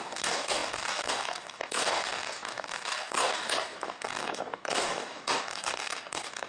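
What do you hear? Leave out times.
New Year's Eve fireworks: a dense, irregular run of firecracker bangs and crackles.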